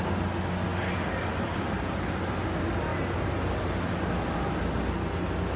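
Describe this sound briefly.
Steady running rumble of an Amtrak Coast Starlight passenger train in motion, with a low hum underneath.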